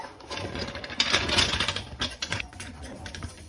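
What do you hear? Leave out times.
Powered vehicle lift lowering the raised car.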